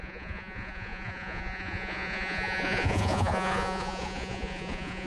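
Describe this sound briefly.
Road vehicles passing by one after another, about five in turn, each a swell of engine and tyre noise that rises and fades away.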